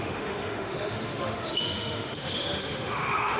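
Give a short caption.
Basketball game in a gymnasium: a ball bouncing on the hardwood court and players' voices calling out, echoing in the large hall.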